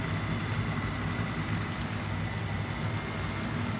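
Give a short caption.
Steady low machine hum with an even hiss over it and a faint high whine.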